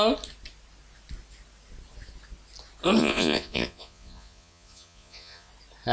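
Speech only: the end of a spoken phrase at the start and a short, quieter spoken fragment about three seconds in, with a few faint clicks in the pauses.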